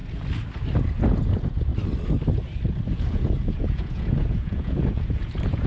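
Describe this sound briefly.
Wind buffeting the microphone in an open boat on choppy lake water, a heavy, uneven rumble with waves lapping at the hull.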